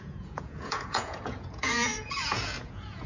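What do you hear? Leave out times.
Metal latch on a wood-and-wire enclosure gate clicking as it is worked.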